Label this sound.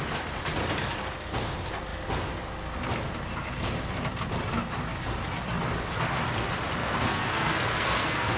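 diesel engine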